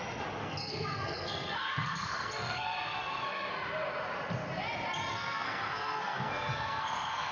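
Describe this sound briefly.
A basketball bouncing on a hardwood court during live play, with players' voices calling out, echoing in a large sports hall.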